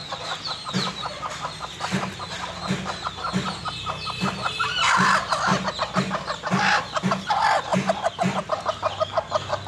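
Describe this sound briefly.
Domestic chickens clucking, over a steady run of short, high cheeps.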